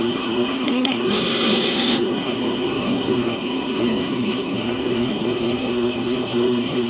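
Steady hum of several tones, with a burst of hiss lasting about a second, just under one and a half seconds in, and a few faint clicks.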